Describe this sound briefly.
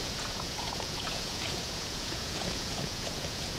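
Brown bears feeding at a bait box, making small scattered clicks and crunches as they eat, over the steady hiss of a trail camera's microphone.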